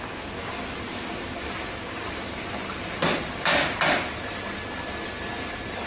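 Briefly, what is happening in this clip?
Water pouring from an inlet pipe into the chamber of a combi drum filter and churning, a steady rushing with a faint high whine.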